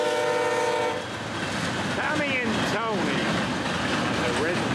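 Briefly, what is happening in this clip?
Florida East Coast Railway freight train led by two GE ES44C4 diesel locomotives, approaching and passing close by: the engines' low drone grows steadily louder as they work under power, the air horn sounds repeated blasts for the grade crossing, and after the locomotives go by, the freight cars roll past with continuous wheel clatter.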